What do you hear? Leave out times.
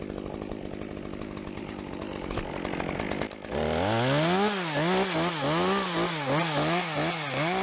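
Chainsaw idling steadily.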